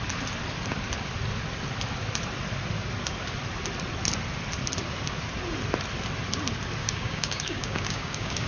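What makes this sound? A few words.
campfire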